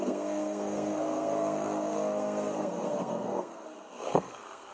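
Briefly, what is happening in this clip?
Electric jigsaw running and cutting a circular hole through a plastic cooler lid.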